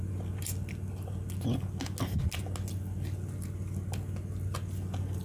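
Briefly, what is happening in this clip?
A person chewing a mouthful of fried fish and rice with the mouth open, with wet smacks and clicks scattered throughout over a steady low room hum.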